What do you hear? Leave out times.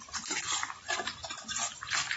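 Raccoons chewing and crunching food at close range: a quiet, steady run of quick, crisp crunches.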